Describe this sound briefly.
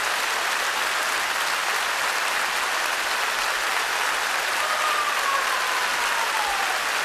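Sustained applause from a large concert audience, an even, steady clapping.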